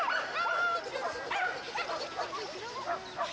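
Dogs barking and yipping, short high-pitched barks coming several times a second without a pause.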